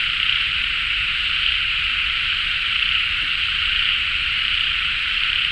關渡里, Taipei City - Frogs sound
Traffic Sound, Environmental sounds, Birdsong, Frogs
Binaural recordings
Beitou District, 關渡防潮堤, 17 March 2014, 18:56